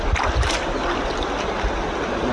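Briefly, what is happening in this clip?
Shallow river running over rocks.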